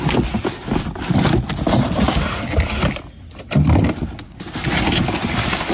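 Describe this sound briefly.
Cardboard packaging and bubble wrap being handled as parts are lifted out of a box.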